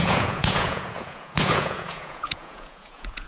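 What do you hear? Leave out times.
Shotguns firing at doves.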